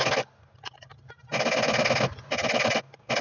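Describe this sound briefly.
A flat hand file rasping across the edge of a silver ring held in a wooden ring clamp.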